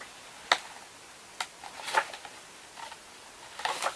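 Pages of a large illustrated book being turned by hand: a few short, soft paper flicks and rustles about a second apart, with a small cluster of them near the end.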